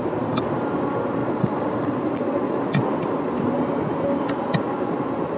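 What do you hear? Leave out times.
Scattered, irregular computer mouse clicks and a few keyboard key presses, each short and sharp, over a faint steady background hum.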